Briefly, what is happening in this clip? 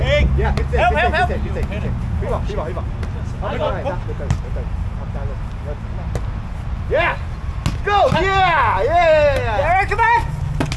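A volleyball being played on grass: several sharp slaps as players strike the ball with their hands and forearms during a rally, with players' voices and short calls around them. A low steady rumble runs underneath.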